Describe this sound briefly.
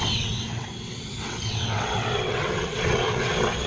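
Align T-Rex 700E electric RC helicopter in flight: its brushless motor whine and main rotor blade swish rise and fall in pitch as it is thrown through aerobatic manoeuvres.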